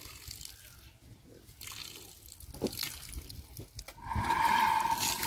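Water dripping and trickling with a few light knocks, then a louder gurgling pour for about a second and a half near the end.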